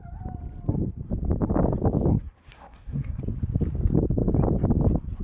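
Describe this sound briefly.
Footsteps and dogs' paws crunching on a gravel path, irregular and close, with German Shepherds panting.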